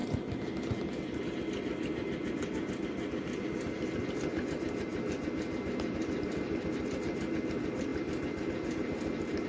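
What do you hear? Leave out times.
Neonatal breathing-support equipment at an incubator runs with a steady, rapid rattle, with a faint steady high tone underneath.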